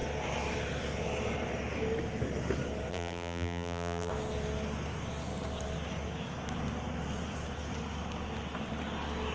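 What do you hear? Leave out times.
A tracked excavator's diesel engine running steadily while it moves earth.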